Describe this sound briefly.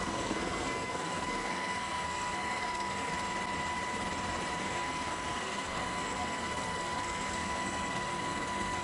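SH-60 Seahawk helicopter heard from inside its open-door cabin in flight: a loud, steady rush of rotor and turbine noise with a steady high whine through it. The level shifts suddenly a couple of times, but no gunfire is heard.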